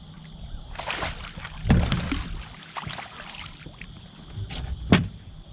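A hooked bass thrashing and splashing at the surface beside the boat as it is scooped with a landing net, the water sloshing, loudest about one and a half seconds in. Two sharp knocks follow near the end.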